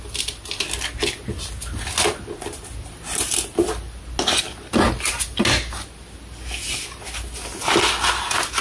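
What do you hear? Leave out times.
Paper dollar bills rustling and a clear plastic zipper pouch crinkling as a stack of banknotes is handled and slid into the pouch: quiet rustling broken by a few sharper crinkles and clicks.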